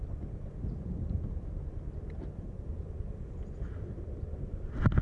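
Steady low rumble of wind buffeting the microphone, with a brief louder noise about five seconds in.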